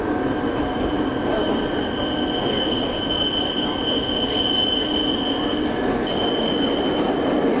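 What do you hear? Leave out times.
Electric train running, heard from inside the passenger car: a steady running noise with a high, steady wheel squeal that comes and goes in several long stretches, as the train takes curves.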